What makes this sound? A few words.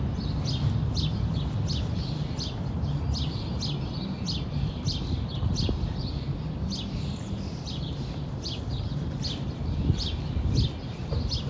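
bird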